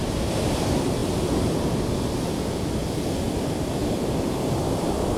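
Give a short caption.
Ocean surf on a sandy beach.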